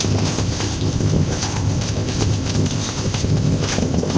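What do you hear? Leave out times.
Freight train of hopper wagons rolling steadily past, a continuous rumble of wheels on the rails with many small clicks and clanks.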